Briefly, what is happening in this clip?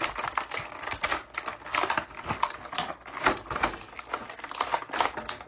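Clear plastic packaging crinkling and crackling in a rapid, irregular run of clicks as it is handled and pulled away from an action figure.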